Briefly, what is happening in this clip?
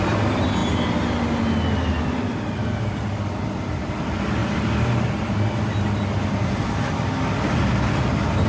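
Bus engine and road noise while under way, the engine's pitch climbing as it accelerates.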